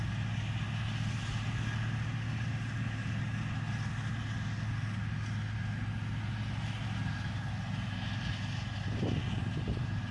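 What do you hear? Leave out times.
Claas Jaguar 960 self-propelled forage harvester chopping sorghum under load.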